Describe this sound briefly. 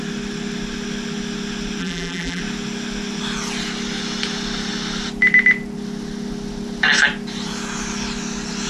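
A handheld EVP recorder playing back.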